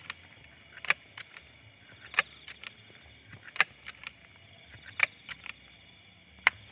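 Night insect chorus, a steady high trill of crickets, with sharp single clicks about every second and a half.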